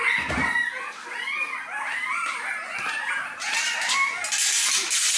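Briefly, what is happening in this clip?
A litter of eight-day-old Rottweiler puppies crying in many short, high squeals and whines, hungry and waiting to be fed.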